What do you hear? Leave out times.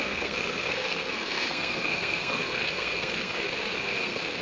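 Outdoor ambience of a flooded rice paddy: a steady high chirring that pulses rapidly, over a constant hiss, with a few faint short chirps now and then.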